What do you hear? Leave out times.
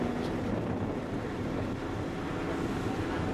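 Diesel engine of an excavator running steadily at a low, even speed, with a constant engine hum.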